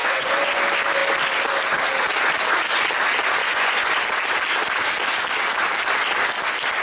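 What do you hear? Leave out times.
Large audience applauding steadily.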